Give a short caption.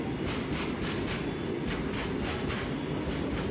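Freight train of open-top box wagons rolling past, its wheels clattering in a steady run of clacks over the rail joints under a continuous rumble.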